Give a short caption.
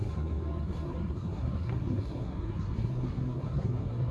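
Cabin noise inside a DB class 612 RegioSwinger tilting diesel multiple unit running at speed.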